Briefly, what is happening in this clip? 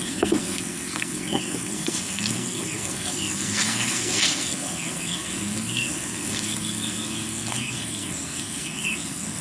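Chickens clucking and small birds chirping over a steady high insect buzz, with a few sharp clicks.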